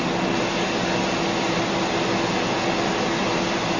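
Steady room tone: an even hiss with a faint constant hum, and no sudden sounds.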